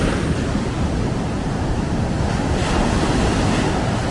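Heavy storm surf breaking and washing in as a steady rush of whitewater, with wind buffeting the microphone as a low rumble underneath.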